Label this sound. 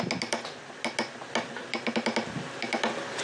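tapping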